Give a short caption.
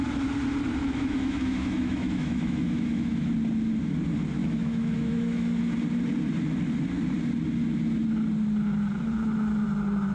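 Motorcycle engine at lapping speed on a racetrack.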